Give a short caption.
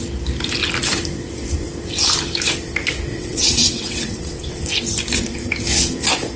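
Soapy sponge squeezed and pressed repeatedly in a shallow plastic tray of rinse water: faint, irregular wet squishing and crackling of suds, with dripping water.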